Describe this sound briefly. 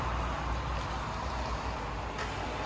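Road traffic noise: a steady wash of passing cars.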